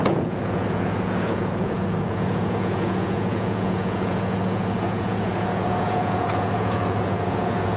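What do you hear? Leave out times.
AC magnetic-particle inspection yoke held against a steel locomotive part, humming steadily as it magnetizes the part to show up hidden cracks.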